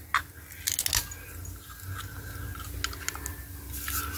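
Ring-pull on an aluminium drink can being opened: a small click, then a quick cluster of sharp clicks about a second in as the tab is levered up and the can cracks open.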